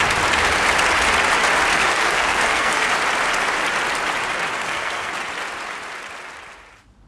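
Audience applause, steady at first and fading out about six and a half seconds in.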